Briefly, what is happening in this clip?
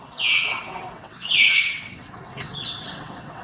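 Birds calling.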